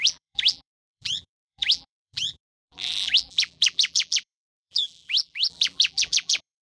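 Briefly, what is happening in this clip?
Common tailorbird singing.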